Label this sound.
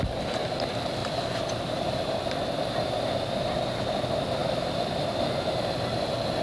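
balloon burner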